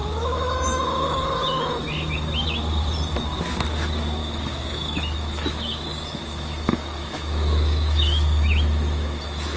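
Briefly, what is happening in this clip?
Outdoor rural ambience: a steady high-pitched insect drone with many short bird chirps scattered throughout, over a low rumble.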